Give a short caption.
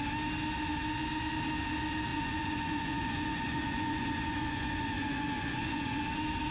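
FPV quadcopter's motors and propellers whining at a nearly steady pitch, over a steady rushing noise, as it flies low and fast.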